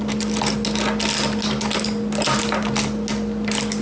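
Irregular small clicks and taps as lipstick is put on the lips and the tube is handled, over a steady low electrical hum.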